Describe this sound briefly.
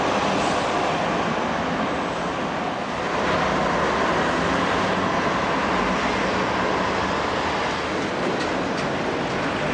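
Sheffield Supertram articulated trams (Siemens-Duewag) running on street track: the rumble of one tram moving off.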